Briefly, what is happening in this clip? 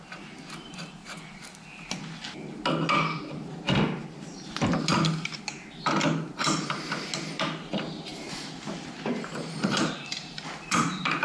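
Scattered metal clicks and knocks of tongue-and-groove pliers gripping and turning a galvanized elbow and brass barb fitting as they are screwed into a hydraulic loader valve.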